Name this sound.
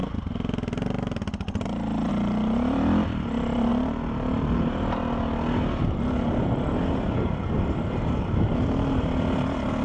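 dirt bike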